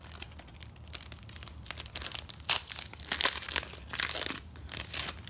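Foil Match Attax trading-card packet being torn open and crinkled by hand: a run of sharp crackling rustles, loudest around the middle.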